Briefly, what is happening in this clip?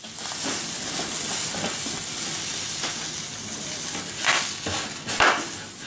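A thin wooden cello rib being bent against a hot bending iron under a metal strap: a steady sizzling hiss of steam from the heated wood, with a few sharp clicks.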